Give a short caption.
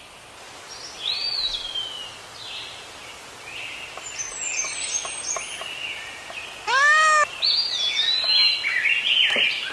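Songbirds chirping throughout.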